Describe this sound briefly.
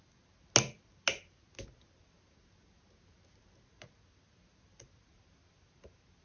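Irregular sharp metallic clicks of a lock pick and tension tool working the pin stack of an ISEO 5-pin euro cylinder, which is fitted with spool pins, during single pin picking.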